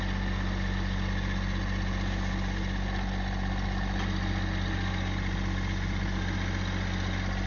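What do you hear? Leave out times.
Massey Ferguson GC1723E compact tractor's three-cylinder diesel engine running steadily, heard close from the operator's seat.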